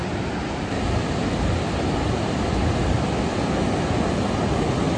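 Ocean surf washing onto a sandy beach: a steady rushing noise that grows a little louder about a second in.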